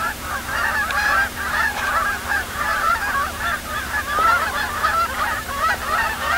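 A large flock of geese honking in flight, with many calls overlapping into a continuous chorus.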